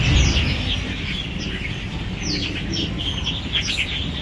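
Birds chirping in the trees: many short, quick notes that fall in pitch, over a steady low background rumble.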